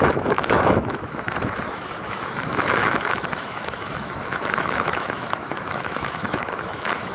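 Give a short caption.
Hurricane wind and heavy rain at the storm's peak, a constant rushing that swells and eases in gusts, with wind buffeting the microphone.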